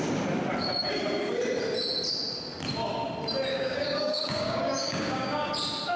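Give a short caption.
A basketball being dribbled and bouncing on a hardwood gym floor, with players' voices, all echoing in a large gymnasium.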